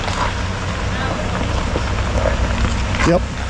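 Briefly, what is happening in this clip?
A Jeep Wrangler's engine running low and steady as it creeps over rocks, with wind on the microphone.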